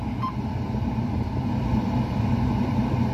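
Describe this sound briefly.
Combine harvester running steadily, its engine heard from inside the closed cab as an even hum.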